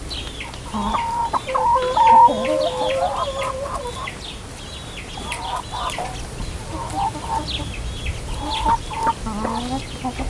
Evening recording of Chickens inside a Chicken Pen at Falatados village made by the soundscape team of E.K.P.A. university for KINONO Tinos Art Gathering.
Tinos, Greece, July 2018